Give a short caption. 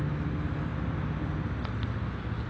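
Traxxas TRX-4M RC crawler's small electric motor and geared drivetrain whining as it crawls over loose wood shingles.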